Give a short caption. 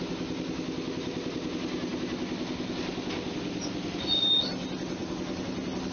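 Engine of a small ride-on park train running steadily as the train rolls along, with a fast, even pulsing to its note.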